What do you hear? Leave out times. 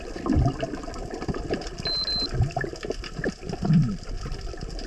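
Muffled underwater water noise picked up by a submerged camera: irregular sloshing, gurgling and bubbling.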